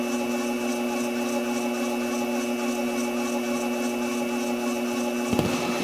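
Sherline mini mill's spindle motor running steadily at slow speed, a smooth hum with a faint high whine, while a wiggler in the chuck is being centred. A few faint knocks come near the end.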